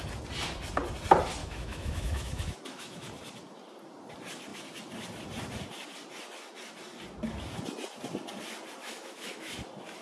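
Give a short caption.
A detailing brush scrubbing over foam-covered engine parts and plastic covers in short, rapid strokes, with a few sharper knocks of the brush against the plastic.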